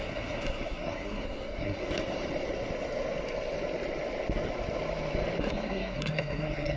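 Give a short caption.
Shallow mountain stream running steadily over stones, with a few sharp clicks and knocks from handling.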